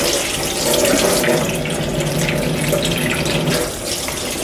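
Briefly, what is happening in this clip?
Kitchen tap running into a stainless steel sink, the stream splashing over a small pheasant being rinsed by hand, with a few light knocks.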